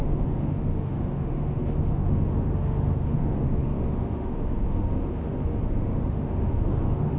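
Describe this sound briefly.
Tyre and road noise heard inside a Tesla electric car's cabin while it drives: a steady low rumble.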